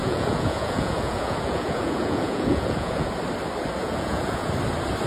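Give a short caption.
Ocean surf washing onto a sandy beach in a steady wash of noise, with wind rumbling on the microphone.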